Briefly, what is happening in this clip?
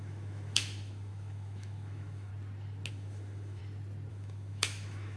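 Plastic linking cubes snapping together.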